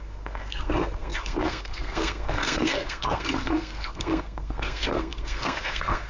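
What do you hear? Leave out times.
Close-miked crunching and chewing of shaved ice, many crisp crunches in quick, irregular succession.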